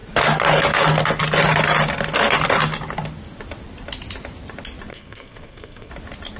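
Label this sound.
plastic dolls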